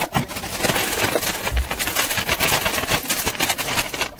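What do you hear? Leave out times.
Clear plastic bags rustling and crinkling, with costume jewellery (necklaces, bangles, bracelets) clinking and rattling as pieces are sorted into the bags: a busy, irregular run of clicks and rustles.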